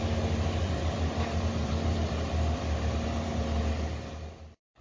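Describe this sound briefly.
Engine of a self-propelled squash harvester running close by, with a steady high whine above its hum.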